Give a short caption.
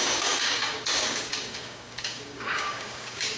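Clattering and sharp knocks of an aluminium-tube trailer frame with a bolted-on floor being handled on a workbench. The noise comes in two bouts.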